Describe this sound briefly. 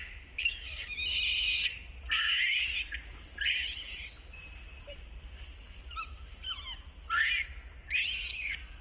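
Baby macaque screeching in short, high-pitched, arching cries.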